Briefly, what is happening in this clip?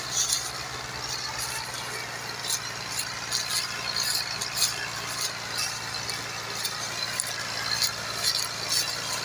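New Holland tractor's diesel engine running steadily under heavy load, pulling a trolley piled with sugarcane, with scattered sharp crackles over the engine note.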